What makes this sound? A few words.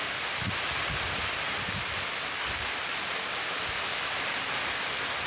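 rain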